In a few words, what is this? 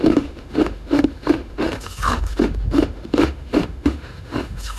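ice chewing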